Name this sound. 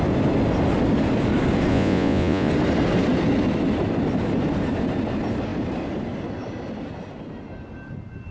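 freight train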